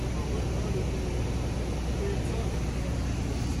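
Shuttle bus engine rumbling steadily, heard from inside the passenger cabin.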